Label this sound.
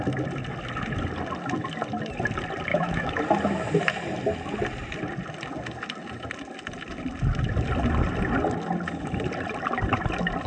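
underwater bubbles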